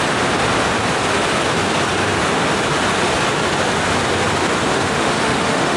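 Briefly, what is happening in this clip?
Steady wash of breaking ocean surf.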